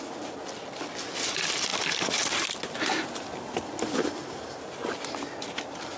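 Gloved hands working at the base of a wall of leaning wooden poles: rustling and crackling of sticks, bark and dry forest litter, with a few sharp knocks of wood. The busiest and loudest stretch comes about one and a half to two and a half seconds in.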